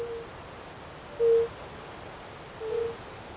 A couple or more fire-bellied toads (Bombina bombina) singing during a windy day. Recorded with Olympus LS-10.